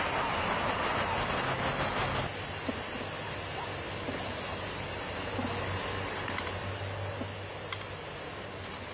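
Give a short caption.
Insects trilling steadily at a high pitch with a fine, rapid pulse.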